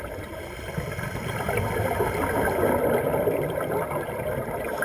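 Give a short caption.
Muffled underwater water noise.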